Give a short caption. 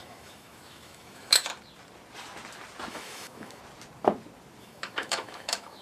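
Mild-steel bar blanks and vise parts being handled in a milling machine vise: scattered sharp metal clicks and clinks.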